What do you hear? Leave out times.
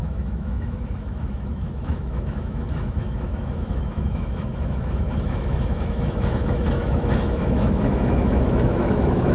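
British Rail Class 08 diesel shunter.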